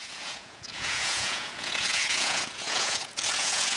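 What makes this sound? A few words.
skis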